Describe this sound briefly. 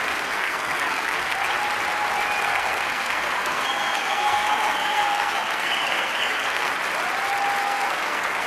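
Large audience applauding steadily, with scattered cheers on top.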